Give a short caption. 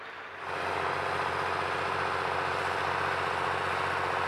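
Tractor diesel engine under load, pulling a tillage implement across a field, growing louder as it comes close.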